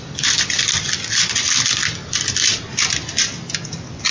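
Small plastic zip bags of diamond-painting drills crinkling and rustling as they are picked up and handled, in quick irregular crackles with a short pause near the end.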